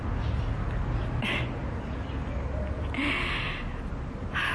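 A woman's wordless vocal sounds. About one and a half seconds in comes a short groan that falls in pitch, followed by two short breathy hisses, one near three seconds in and one near the end.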